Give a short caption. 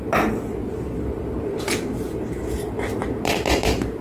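Hard plastic toy kitchen pieces, a toy cup and a toy ice cream cone, handled and set down on a table: irregular light clicks and taps.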